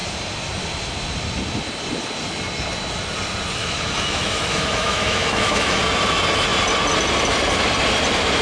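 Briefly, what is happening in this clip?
Siemens Desiro ML electric multiple unit (ÖBB Cityjet) rolling past on the rails.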